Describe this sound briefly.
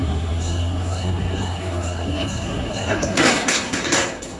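Tow truck's engine running steadily as it pulls an empty steel trailer chassis.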